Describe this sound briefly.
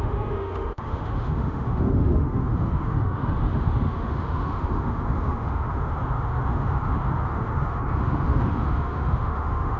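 Boeing 737-8 MAX's CFM LEAP-1B jet engines at taxi idle, heard from across the airfield as a steady rumble with a faint hum.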